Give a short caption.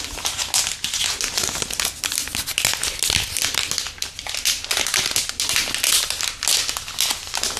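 A small white packet crinkled and crumpled in the hands close to the microphones: a dense, irregular run of sharp crackles with a few louder snaps.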